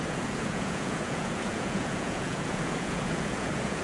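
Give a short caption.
Steady rushing of a shallow, rocky river and a low weir waterfall.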